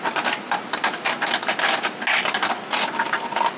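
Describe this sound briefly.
Small parts being handled by hand at a workbench.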